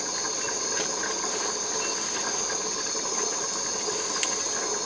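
Night insects trilling steadily at one high pitch, with a few faint clicks.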